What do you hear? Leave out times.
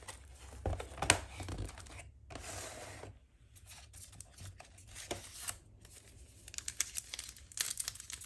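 Cardboard trading-card box being torn open and its foil card packs handled.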